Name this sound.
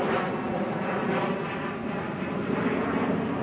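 jet airliner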